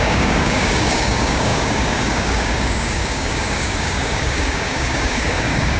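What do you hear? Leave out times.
Steady street traffic noise, with the low hum of idling vehicle engines.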